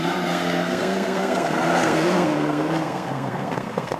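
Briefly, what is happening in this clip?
Rally car at full throttle on a gravel stage, its engine note rising and falling as it approaches and passes, with a rush of tyres and flung gravel.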